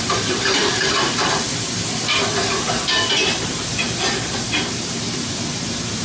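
Shrimp sizzling in a sauté pan, with a utensil scraping and clinking against the pan about half a dozen times as they are stirred and turned.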